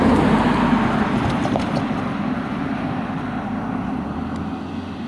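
A road vehicle going past, loudest at the start and fading steadily away, with one sharp click about one and a half seconds in.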